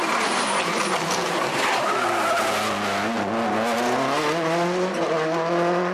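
Subaru Impreza WRC rally car's turbocharged flat-four engine revving hard, its pitch dropping as it slows for a corner and then climbing again as it powers away.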